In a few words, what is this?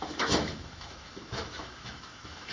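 footsteps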